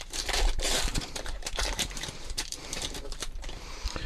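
Foil trading-card pack wrapper being torn open and crinkled by hand: a dense run of sharp crackles.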